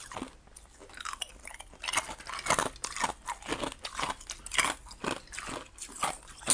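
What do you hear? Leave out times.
Clear ice cubes being bitten and chewed, close-miked: a continuous run of sharp, cracking crunches in quick succession.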